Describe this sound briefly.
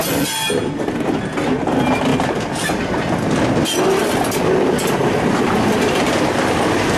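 British Railways class 05 Hunslet diesel shunter running as it draws a brake van and wagons slowly past and away, steel wheels clicking over rail joints and pointwork with some squeal from the wheels.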